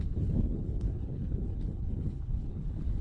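Wind buffeting the microphone, a loud steady low rumble, with a few scattered sharp clicks over it.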